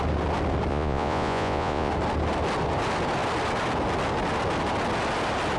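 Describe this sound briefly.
Steady rush of wind noise and engine drone from a Diamond DA20 Katana light aircraft in cruising flight, heard on a GoPro camera. It is an even, unbroken roar with no changes in power.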